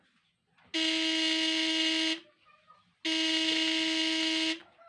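Homemade battery-powered fish shocker's inverter transformer buzzing with a loud, steady pitched hum. It is switched on twice for about a second and a half each time while its output voltage is tested.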